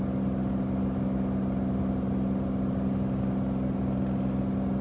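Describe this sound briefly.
Beechcraft Bonanza A36's six-cylinder piston engine and three-blade propeller droning steadily, heard from inside the cabin, with several held low tones.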